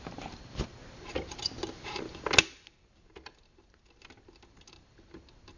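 Handling noise of thin speaker wires being worked into a stereo's push-type spring-clip speaker terminals: small clicks, rustles and taps, with one sharp click about two seconds in, then fainter scattered ticks.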